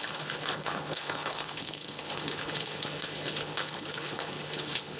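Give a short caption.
Cabbage rolls sizzling as they brown in a frying pan, a steady crackle throughout, with a few knocks as they are turned by hand.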